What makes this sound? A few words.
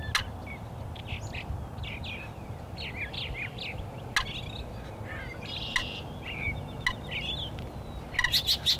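turkey call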